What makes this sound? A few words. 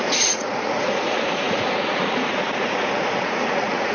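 fly reel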